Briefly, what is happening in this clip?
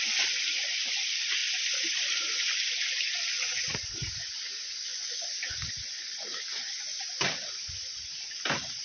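Steady hiss of flowing water, with footsteps through the undergrowth: a few low thuds.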